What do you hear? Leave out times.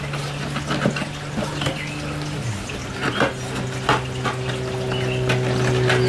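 Hands handling a large cardboard box: scattered taps, knocks and rubbing on the cardboard.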